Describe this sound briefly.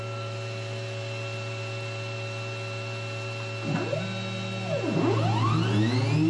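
Sienci Mill One desktop CNC mill's spindle running with a steady hum.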